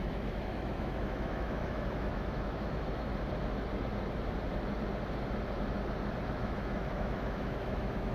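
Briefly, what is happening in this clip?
Diesel multiple unit engines idling at a station platform: a steady, unbroken drone with a low rumble and a constant engine hum.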